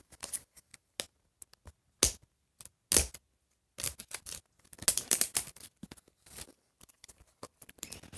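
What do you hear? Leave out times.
Plastic wrapping being torn and peeled off a Hairdooz doll's bottle-shaped package, crinkling and crackling.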